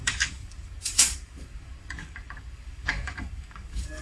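Scattered light clicks and knocks of a T27 Torx T-bar turning screws out of the plastic housing of a Stihl MS 181 chainsaw. The loudest click comes a little under one and a half seconds in.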